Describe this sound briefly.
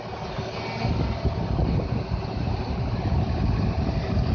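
Diesel switcher locomotive's engine running as it slowly pulls a train along the track, with the steel wheels rolling on the rails.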